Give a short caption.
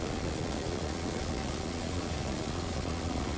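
Freight train cars rolling past close by, a steady, unbroken rumble and rattle of steel wheels on rail, with a faint steady whine over it.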